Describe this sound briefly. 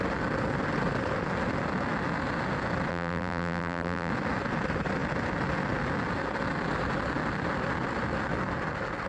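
Radio-controlled car driving, its motor and wheels making a loud steady noise with a constant hum.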